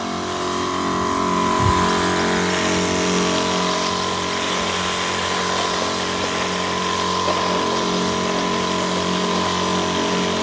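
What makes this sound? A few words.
sprayer pump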